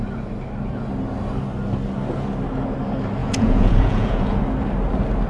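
Steady low hum and rumble inside a ropeway gondola cabin as it runs down along its cable, with a sharp click a little before the middle of the second half and a brief louder low rumble just after it.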